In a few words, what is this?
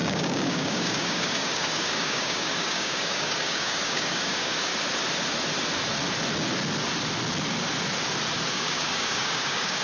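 rain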